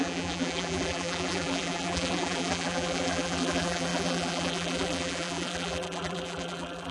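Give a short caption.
Berner Oberland-Bahn narrow-gauge electric train pulling out and passing.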